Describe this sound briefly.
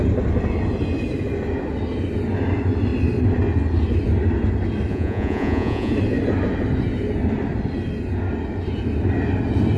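Double-stack intermodal freight cars of a CSX train rolling past, a steady rumble with the clatter of wheels over the rail joints, rising and falling as the cars go by.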